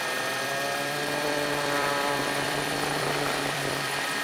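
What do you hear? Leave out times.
Air Tractor 802 with a Pratt & Whitney PT6A turboprop passing close after its water drop, its engine note falling in pitch as it goes away.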